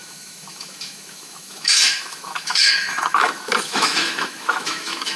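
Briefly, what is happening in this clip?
Western saddle tack being fastened in a hurry.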